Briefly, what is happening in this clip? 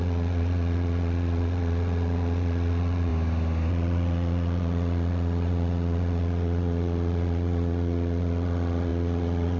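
Single-engine Cessna's piston engine and propeller droning, heard inside the cabin in flight. The drone stays steady in pitch and level throughout.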